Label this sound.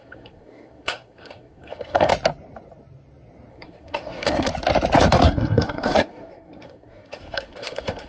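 toy blaster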